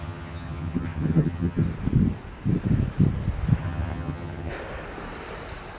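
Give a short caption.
Insects chirping in steady, thin, high tones.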